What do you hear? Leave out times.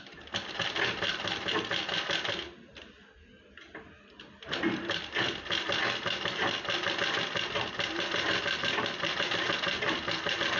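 Limbad sewing machine stitching through fabric.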